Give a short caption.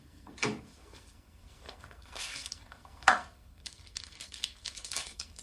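Irregular rustling and crinkling, as of packaging being handled and torn.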